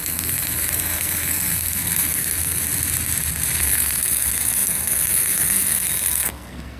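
Stick welding arc from a 3/32-inch 309 stainless-to-carbon electrode on carbon steel plate, crackling and hissing steadily as the rod is weaved side to side on the hot pass. It stops abruptly about six and a half seconds in.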